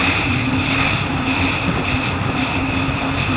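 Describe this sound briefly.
Jet ski engine running at a steady pitch while under way, over a constant rush of water.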